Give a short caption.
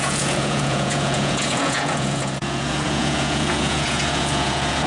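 Volvo mini excavator's diesel engine running steadily under hydraulic load, with its bucket scraping and crunching through soil and broken concrete rubble and chunks clattering as loads are dumped.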